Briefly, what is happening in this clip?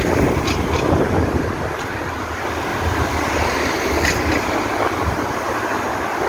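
Road traffic: cars driving past on a street.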